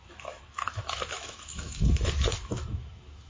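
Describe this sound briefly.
A clear plastic bag and its tape being cut and torn open, crinkling irregularly in short bursts.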